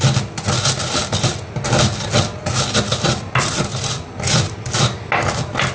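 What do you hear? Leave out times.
Stone pestle grinding coriander seeds and coarse salt in a stone mortar (ulekan on cobek): stone rubbing and scraping on stone with a gritty crunch, in quick irregular strokes.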